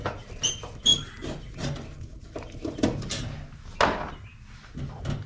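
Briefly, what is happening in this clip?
Metal breaker panel cover being unscrewed with a screwdriver and handled: irregular knocks, clicks and clanks.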